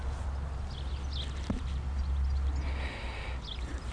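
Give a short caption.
A driver striking a golf ball off a tee on a slow swing.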